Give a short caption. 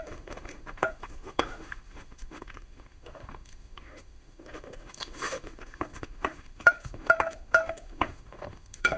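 Close-miked chewing of mutton curry and rice, with a wooden spoon scraping and knocking against a glass bowl as food is scooped.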